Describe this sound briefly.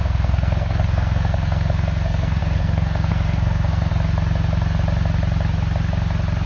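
Hyundai Elantra Sport's turbocharged 1.6-litre four-cylinder heard at the tailpipes through a muffler delete on the stock cat-back mid section: idling steadily.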